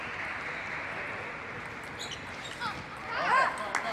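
Steady background hiss of a table tennis hall, then a short voice call about three seconds in, loudest around three and a half seconds, and a single sharp click of a celluloid table tennis ball being struck just at the end.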